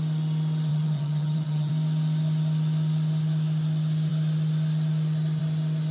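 HC-9700 edge banding machine running, a steady, unchanging machine hum with one strong low drone.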